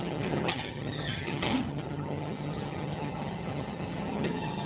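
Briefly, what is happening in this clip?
Factory machinery running steadily.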